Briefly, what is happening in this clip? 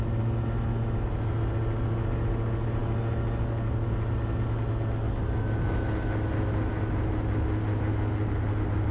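Motorbike engine running steadily while riding, its note drifting gently up and down with speed, over wind and road noise.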